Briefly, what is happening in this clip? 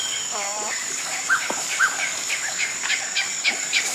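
Tropical rainforest ambience.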